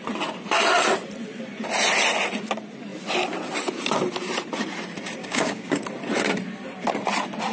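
Handling noise from an LED flood light and its cardboard box being picked up, moved and set down on a board: irregular scrapes and rustles with a few short knocks. The loudest scrape comes about a second in.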